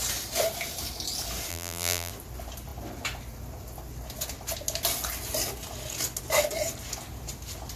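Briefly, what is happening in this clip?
Scattered light clicks and taps of metal engine parts being handled and set on a 2JZ cylinder head while a billet aluminium valve cover is test-fitted, over a steady patter of rain.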